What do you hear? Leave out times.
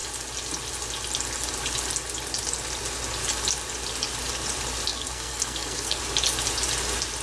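Corn-flour and rice-flour battered eggplant pieces deep-frying in hot oil: a steady sizzle with many small crackles and pops.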